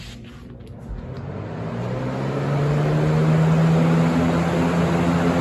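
Lasko 3733 box fan switched straight to high: a click of the rotary knob, then the motor and blades spin up over about two seconds into a steady rush of air with a low motor hum underneath. Pretty loud.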